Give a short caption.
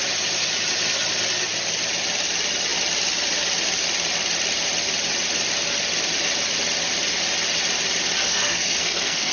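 Sawmill engine running steadily.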